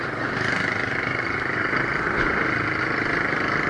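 A motorbike running as it pulls away, with steady engine and road noise.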